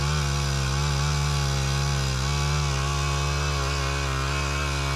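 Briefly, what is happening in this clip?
Small petrol engine running, its speed wavering up and down.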